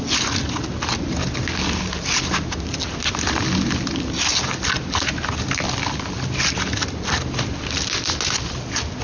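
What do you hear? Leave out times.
Cloud slime being pulled and stretched by hand: quiet, irregular soft tearing and crackling, with scattered sharp clicks as its fibrous strands pull apart.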